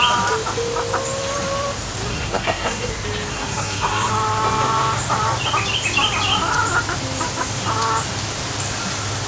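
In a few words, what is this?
chicken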